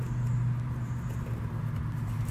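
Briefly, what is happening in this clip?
A steady low hum, with a few faint scratches of a pen pressing lines into a drawing.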